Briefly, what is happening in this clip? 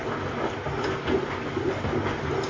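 Huwa Deluxe 65 washing machine in its wash phase: the Hanning wash motor hums as it turns the drum, and wet laundry and water slosh inside.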